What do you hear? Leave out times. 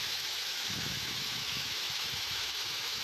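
Water poured from a kettle into a hot kazan of fried buckwheat, hissing and sizzling steadily as it hits the hot metal and turns to steam.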